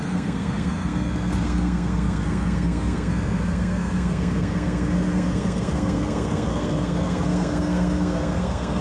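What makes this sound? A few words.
motor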